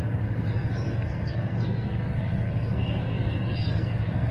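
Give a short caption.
Birds chirping and calling again and again, short high notes scattered throughout, over a steady low hum.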